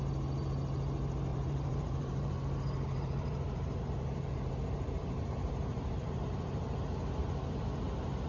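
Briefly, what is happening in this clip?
Helicopter in flight heard from inside the cabin: a steady engine and rotor drone with a strong low hum.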